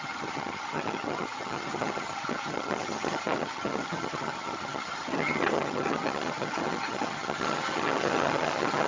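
A small tour boat's motor running steadily underway, with wind buffeting the microphone. It gets a little louder about five seconds in.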